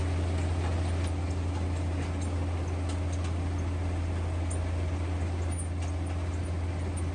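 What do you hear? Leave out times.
Metso Lokotrack track-mounted jaw crushing plant running with a loud, steady low drone.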